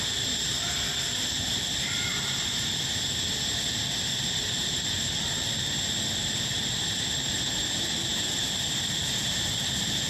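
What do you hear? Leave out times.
Steady insect chorus in the forest, holding two unbroken high-pitched tones.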